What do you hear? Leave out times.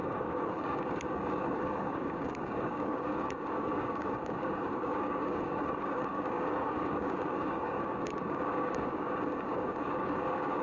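Steady rush of wind over the microphone of a camera on a road bike moving at over 20 mph in a racing pack, with road and tyre noise beneath and a few faint clicks here and there.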